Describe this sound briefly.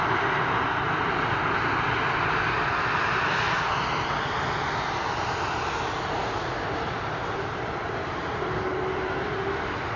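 Airbus A320neo's CFM LEAP-1A turbofan engines running at low taxi power as the jet rolls along the runway.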